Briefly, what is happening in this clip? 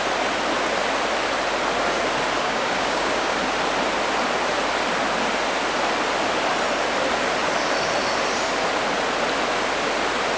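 Shallow river rapids: water rushing steadily over and between rocks in a Class II riffle.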